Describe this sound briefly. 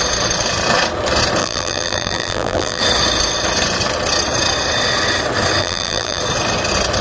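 Wood lathe running as a handheld turning tool cuts into a spinning wooden block, a continuous rough scraping of the cut with irregular knocks.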